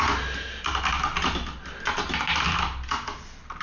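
Typing on a computer keyboard: quick, irregular keystroke clicks in short runs with brief pauses between them.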